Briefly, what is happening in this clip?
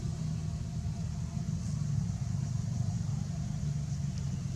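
A steady low rumble like a motor running at idle, with a steady high-pitched hiss above it.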